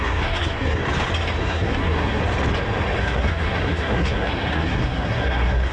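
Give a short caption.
Steel wheels of freight tank cars rolling past on the rails: a steady, loud rumble and clatter with a faint high squeal held over it.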